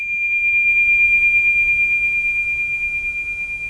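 A single faint, high ringing chime tone, steady in pitch. It swells in over the first second and then slowly fades, with a slight pulsing wobble.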